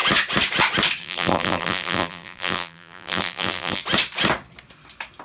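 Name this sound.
airsoft rifle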